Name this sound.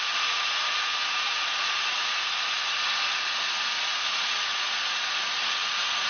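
hair dryer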